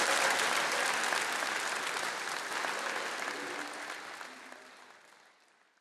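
Congregation applauding, a dense patter of clapping that fades out steadily to silence over about six seconds.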